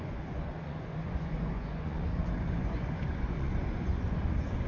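Downtown street ambience: steady traffic rumble, with a low steady hum that fades out about three and a half seconds in.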